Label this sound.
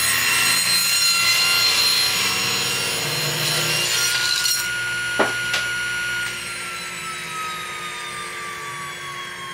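table saw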